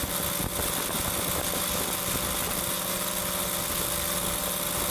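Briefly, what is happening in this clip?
Electric motors and propellers of a student-built quadcopter whirring steadily, heard from a camera mounted on its frame.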